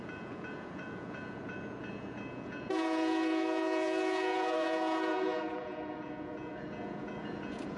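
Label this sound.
train horn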